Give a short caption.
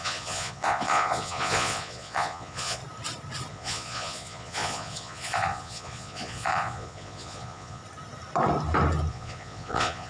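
Irregular metal clinks and scrapes of a steel plate against the rim of an aluminium pressure cooker as fried onions are pushed off it into the pot.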